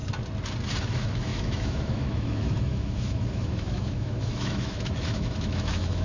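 Steady low rumble like a running engine, with the light crinkle and rustle of a thin plastic bag being opened and handled over it.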